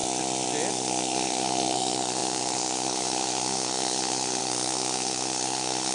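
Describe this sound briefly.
Pneumatic needle scaler running free in the air, its hardened steel needles hammering out and back rapidly in a loud, steady buzz that starts as the trigger is pressed.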